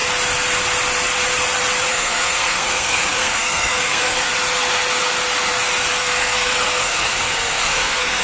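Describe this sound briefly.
Angle grinder running steadily with a constant whine, its cut-off disc grinding away the plastic housing of an ABS wheel-speed sensor.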